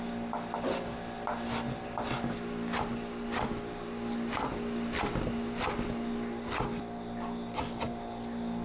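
Chef's knife slicing and chopping leafy greens on a wooden cutting board: about a dozen sharp knocks of the blade on the board, irregularly spaced, over a steady low hum.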